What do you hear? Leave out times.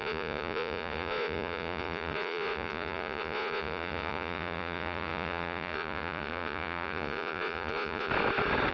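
ZMR250 quadcopter's electric motors and propellers, heard through the onboard camera.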